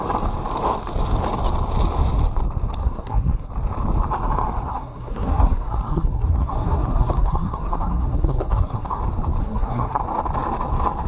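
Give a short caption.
Mountain bike descending a rocky, loose-gravel trail: a constant clatter and rattle of the bike and chain over stones, with tyres crunching on loose rock.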